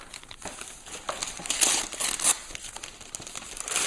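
Gift-wrapping paper crinkling and rustling as a toddler's hands tear at a wrapped present, in irregular bursts that are loudest about two seconds in and again near the end.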